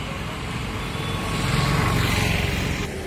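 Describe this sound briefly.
Outdoor roadside sound with vehicles: a continuous low engine and traffic rumble, with people talking in the background.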